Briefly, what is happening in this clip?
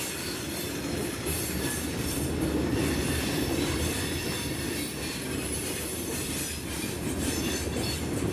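Railroad cars of a train rolling on the rails, with wheels squealing in high, shifting tones and clicking over rail joints.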